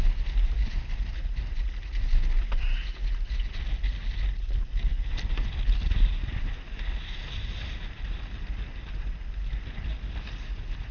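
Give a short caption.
Strong wind buffeting the microphone on a sailboat, a gusting low rumble that runs on throughout, with a hiss of choppy water along the hull.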